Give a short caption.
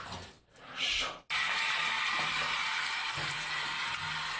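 Scuffling and a few thumps.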